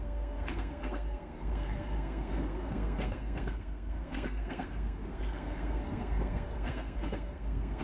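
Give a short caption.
Passenger train coaches rolling past as the train pulls out of the station, wheels clacking over the rail joints in a steady run of clicks over a continuous rumble.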